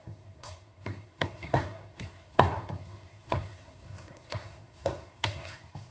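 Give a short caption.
A spoon stirring potato salad in a bowl: irregular knocks and scrapes against the bowl as the mashed potatoes, mayonnaise and diced vegetables are turned over.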